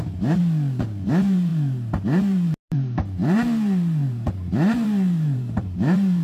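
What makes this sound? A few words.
motorcycle engine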